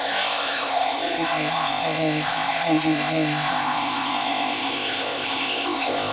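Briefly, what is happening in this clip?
Two-stroke chainsaw running at high revs, its pitch wavering and dipping as it works under load in the oak trunk.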